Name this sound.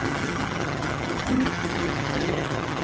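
motorcycle engine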